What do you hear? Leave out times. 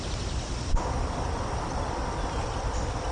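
Hands handling fishing lures and a plastic tackle box.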